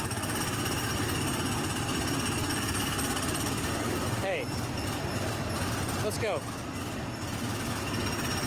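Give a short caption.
Small gasoline engines of ride go-karts running on the track, a loud, steady, fast rattle that goes on throughout.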